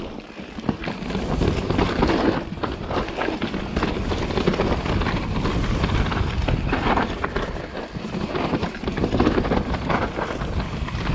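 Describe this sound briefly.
Mountain bike descending a rough rocky trail at speed: steady wind buffeting on the camera's microphone, with tyres rumbling and crunching over loose stones and the bike rattling over rocks and roots.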